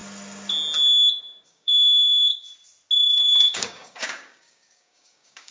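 Microwave oven humming at full power, then shutting off just under half a second in at the end of its 20-second run and sounding three long high beeps about a second apart. A few clicks and knocks follow, as of the door being opened.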